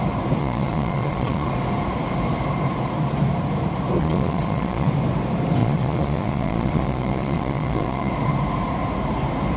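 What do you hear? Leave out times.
Kawasaki–CRRC Sifang C151C MRT train heard from inside the carriage while it runs at speed: a steady rumble with a steady whine.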